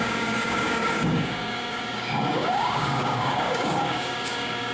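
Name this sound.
beam press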